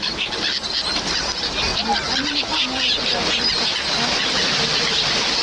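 A large flock of gulls and Eurasian coots on the sea, calling in a dense run of short, overlapping calls.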